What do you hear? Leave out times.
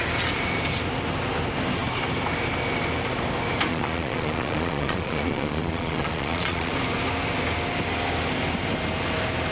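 A New Holland LX865 skid steer's three-cylinder turbo diesel engine running steadily, with scattered short knocks and clanks.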